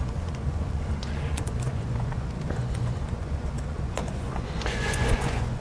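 Steady low hum of a lecture hall's microphone system with scattered clicks from laptop keys or trackpad, including one sharp click about three and a half seconds in and a duller thump a second later.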